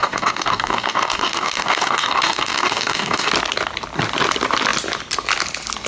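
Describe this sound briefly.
Plastic MRE dessert pouch crinkling rapidly as it is shaken hard, mixing pudding powder with water.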